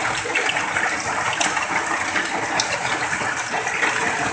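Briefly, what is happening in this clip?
Steady rain on a tin roof, with runoff pouring off the roof edge in a continuous gushing stream.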